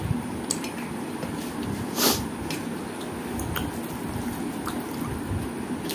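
Fingers mixing cooked rice with curry on a steel plate: soft wet squishing, with scattered small clicks and one louder click about two seconds in.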